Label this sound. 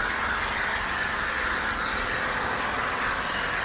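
traffic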